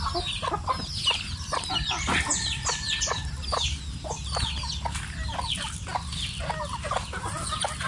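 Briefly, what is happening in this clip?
A flock of chickens clucking and chirping, with many short clicks throughout.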